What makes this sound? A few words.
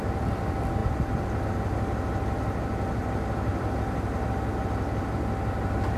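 wind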